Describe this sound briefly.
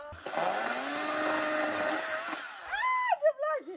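Hammer blows nailing wooden roof sheathing boards, coming in irregular bursts of strikes.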